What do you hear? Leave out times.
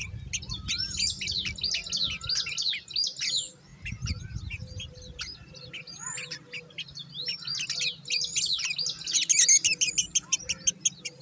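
Nestlings' begging calls: rapid, high chirps in several bouts as a parent bird feeds them at the nest, over a faint low hum.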